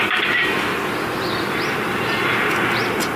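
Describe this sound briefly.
Steady low outdoor rumble of distant harbour and machinery noise.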